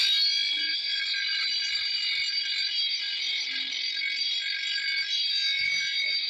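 Steel blade of a long bolo being ground on the spinning abrasive wheel of an electric grinder to sharpen it: a loud, steady, high-pitched screech of metal against the wheel.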